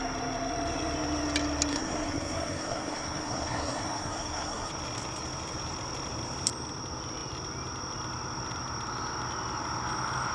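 Steady low rumble like distant traffic under a thin, steady high whine, with a few faint short chirps. There are sharp clicks twice about one and a half seconds in and once about six and a half seconds in.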